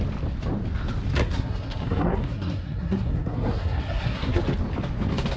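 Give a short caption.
Wind rumbling on an action camera's microphone aboard a boat at sea, with many scattered knocks and splashes on top.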